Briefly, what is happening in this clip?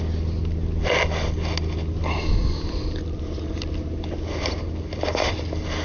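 Handling noises from a spinning rod and reel during a cast and retrieve.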